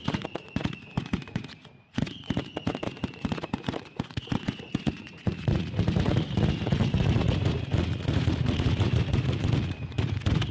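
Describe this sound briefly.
Italian 'batteria' ground fireworks display: a dense, rapid string of firecracker cracks and bangs.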